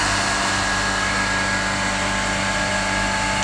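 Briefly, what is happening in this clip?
Hydraulic lift pump unit of a 1991 Schindler lift running behind the machine-room vent, a steady low hum.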